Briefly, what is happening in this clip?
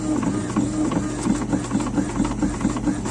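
Epson XP-255 inkjet printer printing a page, its print head shuttling to and fro in a steady, rhythmic mechanical whir.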